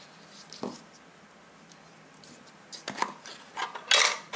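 Hard plastic clicks and clacks from the case of a Victor VC97 multimeter as its battery and fuse compartment cover is pried loose by hand. A single light click comes about a second in. A quicker cluster of clacks follows from about three seconds, the loudest near the end.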